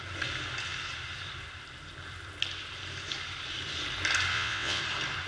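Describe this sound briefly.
Ice hockey practice on an indoor rink: skates scraping the ice and sharp clacks of sticks and pucks now and then.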